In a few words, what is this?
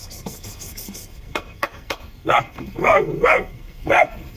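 dog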